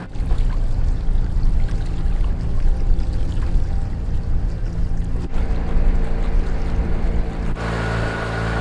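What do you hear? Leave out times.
A boat's engine runs steadily as the catamaran motors through open water, with water rushing past the hull and wind on the microphone. The mix changes abruptly several times.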